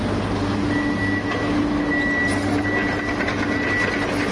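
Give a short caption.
Backhoe loader's diesel engine running steadily with a low hum.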